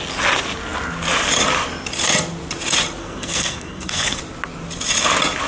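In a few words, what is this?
digging tool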